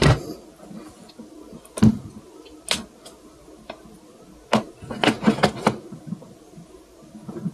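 Hand knocking and clicking against the hard plastic inside the brew-unit compartment of a Philips automatic coffee machine: scattered sharp clicks and knocks, the loudest about half a second in, with a quick run of them a little past the middle.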